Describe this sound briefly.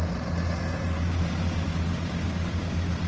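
Kubota rice combine harvester running steadily while cutting rice.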